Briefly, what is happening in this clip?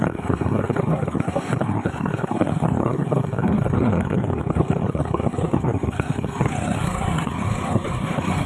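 Motorcycle engine running steadily while the bike is ridden, heard from the pillion seat with the rush of wind over the microphone.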